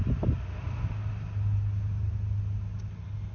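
A low, steady motor hum, like a vehicle engine, swelling about halfway through and easing off toward the end.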